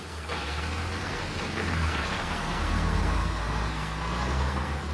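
A milk-collection truck's engine running low and steady as the truck pulls away, growing louder over the first few seconds.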